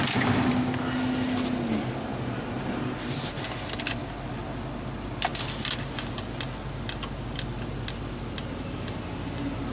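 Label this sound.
keys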